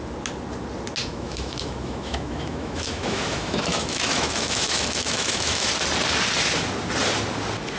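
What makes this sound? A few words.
parchment paper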